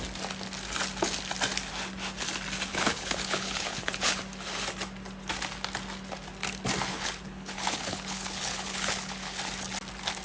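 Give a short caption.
Bubble wrap and plastic packaging crinkling and rustling as hands unwrap a package, in irregular handfuls.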